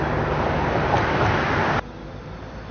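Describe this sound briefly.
A car driving by on a street, its engine and tyre noise loud and steady.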